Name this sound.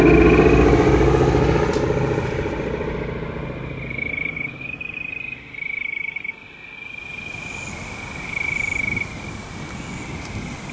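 aircraft engine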